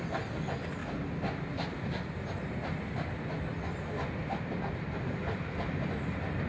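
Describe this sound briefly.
Steam-hauled train behind a Britannia class 4-6-2 locomotive passing at speed: a loud, steady rush of running wheels clicking over the rail joints.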